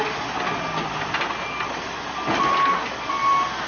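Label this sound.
heavy vehicle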